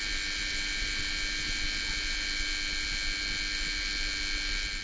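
A steady electrical buzz: several held high tones over a low hum. It cuts off abruptly near the end.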